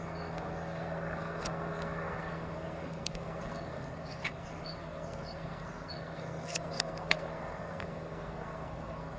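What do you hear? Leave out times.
Guimbal Cabri G2 helicopter flying by at a distance.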